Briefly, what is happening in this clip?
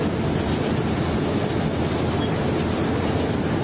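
Diesel engines of the river launch MV Tasrif 1 running steadily under thrust as it pulls away, a loud, even rumble mixed with the rush of its propeller wash churning at the stern.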